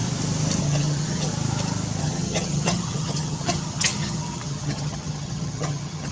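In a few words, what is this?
engine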